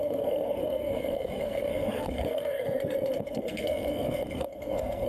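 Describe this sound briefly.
Wind and riding noise on a racing cyclocross bike's onboard camera: a steady rushing rumble from the bike rolling fast over grass and dirt, broken by a few brief dropouts as it jolts over the ground.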